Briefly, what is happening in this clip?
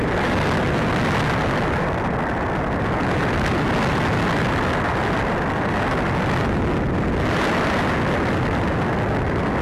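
Wind noise from airflow rushing over the onboard camera of an RC glider in unpowered flight.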